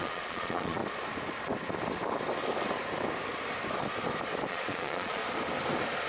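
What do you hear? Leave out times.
BMW F800GS parallel-twin engine running steadily as the motorcycle rides over a gravel track, heard from the rider's helmet.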